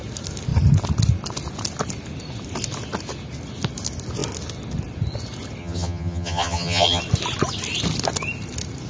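Irregular wet taps, slaps and clicks from fish flapping in a cast net on wet mud among small shells, growing busier in the last few seconds.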